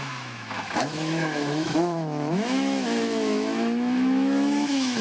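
Opel Kadett C Coupé rally car's four-cylinder engine revving hard through gear changes, its pitch dropping and climbing again several times, with a sharp crack about half a second in. It then holds high and steady and grows louder, from about two and a half to four and a half seconds in.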